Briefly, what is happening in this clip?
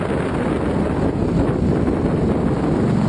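Loud wind rush on a motorcycle-mounted camera's microphone while riding a Ducati Multistrada, with the bike's engine running underneath.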